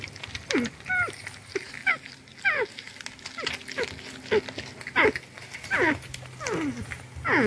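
North American porcupine whining: a run of short crying calls, each sliding steeply down in pitch, about one or two a second.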